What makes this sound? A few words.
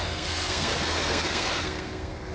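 waves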